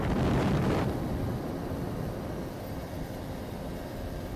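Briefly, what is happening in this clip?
Yamaha Y15ZR motorcycle engine running while riding, heard from the rider's position.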